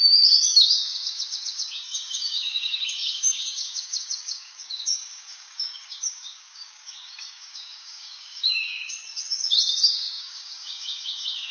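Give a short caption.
Songbirds singing: phrases of fast trills and chirps, one after another with short lulls between.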